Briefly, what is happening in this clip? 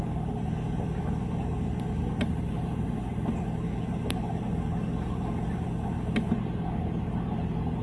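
A steady low mechanical hum.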